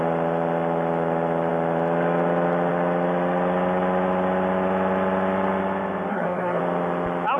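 Fresh Breeze Monster paramotor's two-stroke engine and propeller running steadily at high power in flight, easing slightly in pitch and level about five and a half seconds in. It runs on a newly fitted 155 main jet that gives it more RPM.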